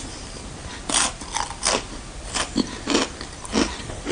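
Crispbread being chewed: a run of irregular dry crunches, roughly two a second.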